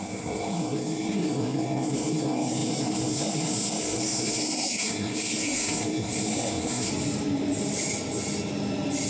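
ICE high-speed electric train passing close by on the rails: a steady rumble of wheels on track. Over it a hissing rush builds up, then breaks off and returns several times as the cars go past.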